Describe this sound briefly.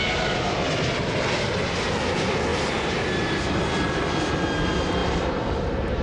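Jet airliner flying overhead.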